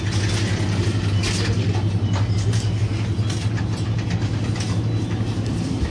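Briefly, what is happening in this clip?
Steady low electrical hum of supermarket refrigerated display cases, with a few light clicks and clatters from cans in a plastic shopping basket.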